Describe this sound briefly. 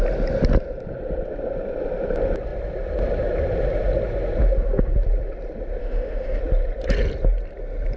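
Muffled rumbling and sloshing of water against a camera in the sea while snorkeling.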